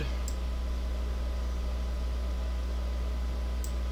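Two faint computer mouse clicks, one about half a second in and one near the end, over a steady low electrical hum.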